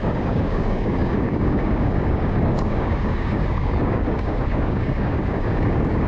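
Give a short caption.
Wind rushing over the action camera's microphone while riding an electric mountain bike on a dirt trail, mixed with tyre rumble and rattle from the bike.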